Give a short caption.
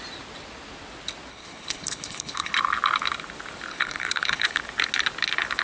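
A carbonated drink poured from a can into a glass, fizzing with a dense crackle of small pops.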